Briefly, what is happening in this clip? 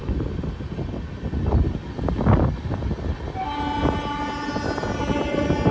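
Passenger train running along the rails, heard from aboard a moving coach: a steady rumble with clattering.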